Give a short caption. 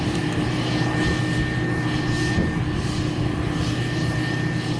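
New Holland FR self-propelled forage harvester at work.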